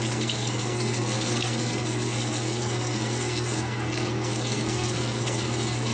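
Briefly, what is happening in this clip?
Bathroom sink tap running cold water steadily for a rinse after shaving, with a steady low hum underneath.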